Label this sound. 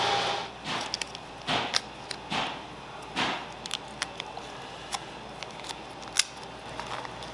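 baking tray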